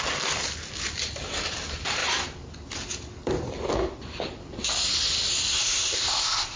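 Paper wrappers around peaches crinkling and rustling as the fruit is lifted out of a cardboard box, with a few light knocks. Then a spray bottle of ethanol hisses in one steady spray lasting about two seconds.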